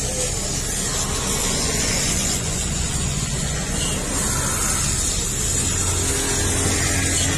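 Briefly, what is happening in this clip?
Steady machine noise with a constant hiss at a car-wash bay, heard from inside the car.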